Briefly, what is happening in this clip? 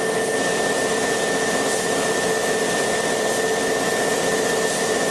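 Gravity-feed paint spray gun hissing steadily as compressed air and paint go through it, with a thin steady whistle over the hiss.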